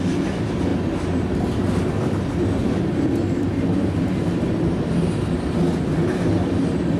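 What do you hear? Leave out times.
Freight train tank cars rolling past, a steady loud rumble of wheels on the rails with repeated clicking of wheels over the rail joints.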